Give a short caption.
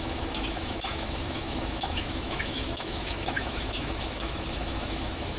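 Puri sizzling as it deep-fries in hot oil in a metal kadai.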